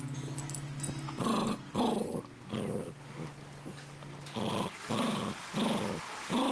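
West Highland White Terrier growling in short growls while chewing a toy bone. The growls come about once a second, more evenly in the second half.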